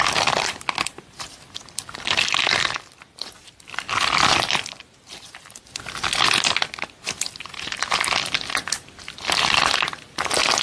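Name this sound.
slime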